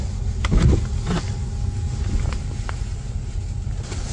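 A Tesla Model Y's door being opened from inside: one sharp thump about half a second in, a few lighter clicks around it, and a low steady hum underneath.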